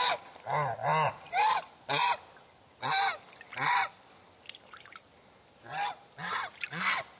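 Geese honking: a run of short honks, roughly two a second, with a pause of about a second and a half past the middle.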